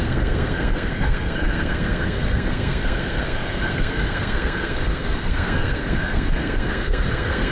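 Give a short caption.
Surf breaking and washing up a sand beach, with wind buffeting the microphone in uneven gusts.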